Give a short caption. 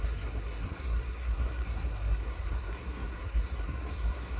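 Steady hum and low rumble inside a Sunrise Seto Express sleeper car standing at the platform.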